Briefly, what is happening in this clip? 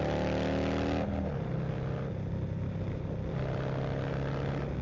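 Harley-Davidson Low Rider ST's Milwaukee-Eight 117 V-twin exhaust, recorded close to the pipes while riding.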